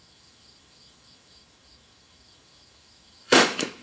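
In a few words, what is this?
rifle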